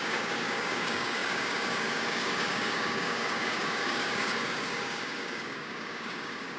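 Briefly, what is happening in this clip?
John Deere 9780i CTS combine harvester running steadily, a dense mechanical din with a constant high whine over it.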